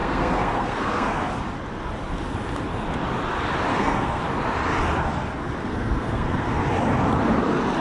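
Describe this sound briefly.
Wind rushing over a GoPro action camera's microphone on a moving electric bike, with a heavy low rumble.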